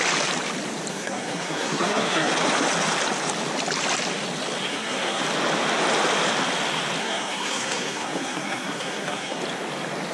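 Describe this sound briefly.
Ocean swell washing and surging against granite cliffs.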